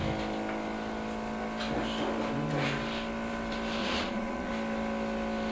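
Steady electrical mains hum with several fixed tones, and a few faint short soft noises about two and four seconds in.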